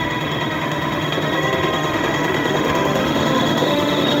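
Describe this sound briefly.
Mazak CNC lathe turning a crankshaft.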